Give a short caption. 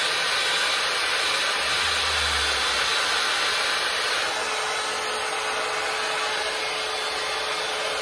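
BaByliss hot air styling brush running continuously as it is worked through hair.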